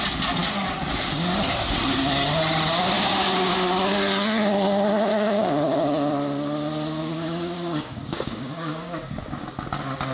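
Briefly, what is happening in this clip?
Rally cars driven flat out on a dirt stage, engines climbing through the revs and stepping down at each upshift, over and over. The engine noise swells and fades with several passes.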